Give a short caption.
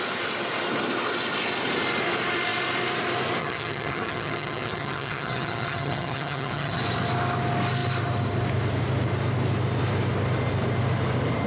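Long freight trains rolling through the canyon: a steady rumble of wheels and cars, mixed with the rush of fast river water.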